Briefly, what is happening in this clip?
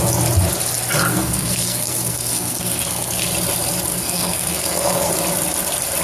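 A Panasonic 16 kg top-load washing machine filling: a steady stream of water pours from the dispenser onto the sheets in the drum, splashing.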